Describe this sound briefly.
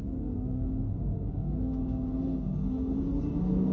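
Supercharged V6 of a modified 2015 Audi S5, heard from inside the cabin: running steadily at low revs.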